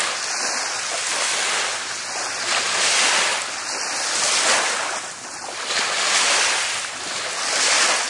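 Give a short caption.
Small surf washing onto a sandy beach.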